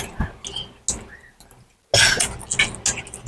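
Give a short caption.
Pomelo segments being torn from their membranes by hand and eaten: irregular wet crackles, clicks and mouth-smacking chewing.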